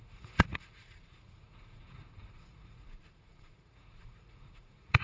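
Wind buffeting the action camera's microphone: a steady low rumble. It is broken by a few sharp knocks, the first as a hand grips the camera housing and another about four and a half seconds in.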